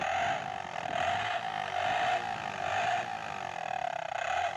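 Motorcycle exhaust blowing through a plastic vuvuzela-style horn pushed into the silencer, which sounds one steady horn note that swells and fades about once a second, with the engine's exhaust pulsing underneath.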